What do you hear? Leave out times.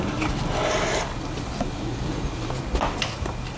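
Scattered light clicks and handling noises from gloved hands refitting a wheel speed sensor and its wiring onto a car's front steering knuckle.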